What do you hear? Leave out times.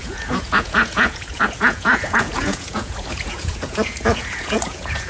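A flock of domestic ducks quacking, many short calls overlapping.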